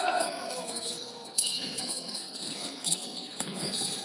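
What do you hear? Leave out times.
Basketball game on a gym court: high-pitched shoe squeaks, a ball bouncing.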